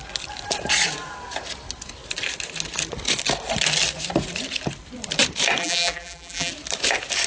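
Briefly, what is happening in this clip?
Red onion being peeled with a kitchen knife on a wooden cutting board: the dry, papery skin tearing and crinkling in short spells, with irregular sharp taps of the knife against the board.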